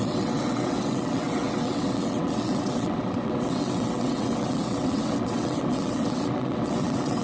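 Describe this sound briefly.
Clear coat spraying onto a plastic model car body, a steady hiss that stops briefly several times between passes, over a steady machine hum.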